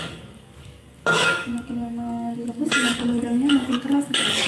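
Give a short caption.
A metal spatula scrapes and knocks against a wok in quick, irregular strokes during stir-frying, with oil sizzling underneath. A wavering low tone comes and goes between the strokes.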